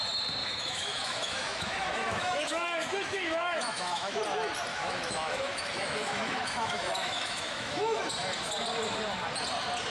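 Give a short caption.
Basketball game in a large echoing gym: a ball being dribbled on the court, with short high squeaks and unbroken chatter from players and spectators.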